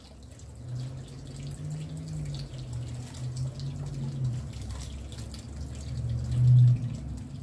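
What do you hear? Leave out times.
Splitting axe chopping a round of firewood.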